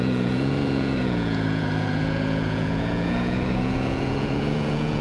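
Triumph Sprint ST 1050's inline three-cylinder engine running as the motorcycle rides along a street at low speed. The engine note dips slightly about a second in, then holds steady.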